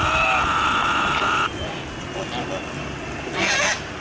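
A Kholmogory goose gives one short honk near the end. Before that, a steady high tone runs and stops a little under halfway in.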